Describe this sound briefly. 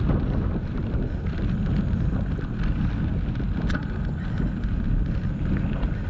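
Steady, heavy wind rumble buffeting the microphone, with a few faint sharp ticks.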